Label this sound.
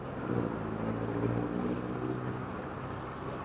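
motorcycle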